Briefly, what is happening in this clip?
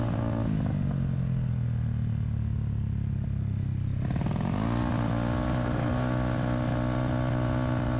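Yamaha Mio drag bike's bored-up 200cc single-cylinder engine heard from onboard, revving up and easing off several times.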